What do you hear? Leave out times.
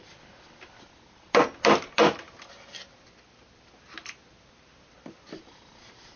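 Hammer striking a wooden stick braced against the flywheel of a 2 hp Briggs & Stratton Golden Boy engine, to shock the flywheel loose from the crankshaft. The blows come in quick runs of four to six, with single knocks between.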